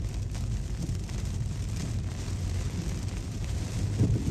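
Heavy thunderstorm rain drumming on a car, heard from inside the cabin, over a steady low rumble. A few louder low thumps come near the end as the storm shakes the car.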